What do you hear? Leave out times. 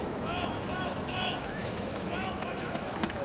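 Short distant shouts from rugby players calling on the pitch, over steady outdoor background noise.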